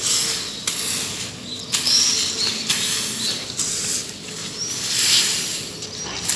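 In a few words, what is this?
broom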